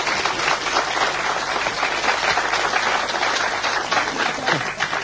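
Studio audience applauding, a dense spread of clapping that thins out near the end.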